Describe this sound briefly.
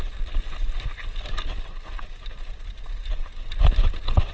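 Mountain bike rolling down dirt singletrack: tyres on dirt and the bike rattling, with sharp knocks at irregular intervals over bumps and a steady low rumble underneath.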